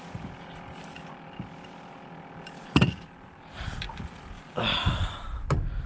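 Fishing gear being handled on a boat deck: small clicks over a steady hum, one sharp knock about three seconds in, then a louder rush of noise and another click near the end.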